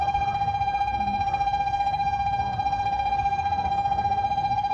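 Station platform departure bell ringing continuously: a single high tone that trills rapidly and evenly, the signal that a train is about to leave.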